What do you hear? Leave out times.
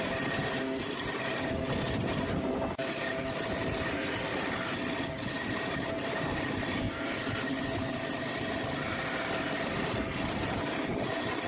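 Wood lathe running with a steady motor hum while a hand-held turning tool cuts the spinning wooden blank, a continuous rough scraping that wavers as the tool moves along the piece.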